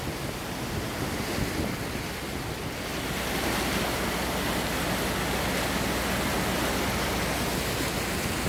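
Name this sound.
floodwater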